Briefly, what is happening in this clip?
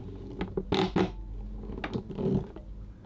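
Handling noises: light clicks and rustling.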